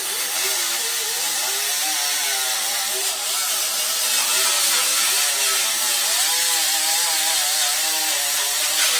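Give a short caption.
Mini air grinder with a 24-grit Roloc disc grinding welds flush on car-body sheet steel, its pitch wavering up and down as it is pressed against the metal and eased off.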